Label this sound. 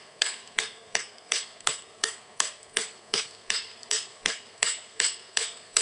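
hammer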